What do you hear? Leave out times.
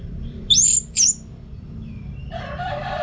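Orange-headed thrush singing.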